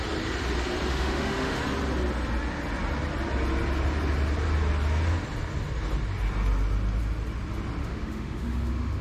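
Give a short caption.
Road traffic: a motor vehicle goes past.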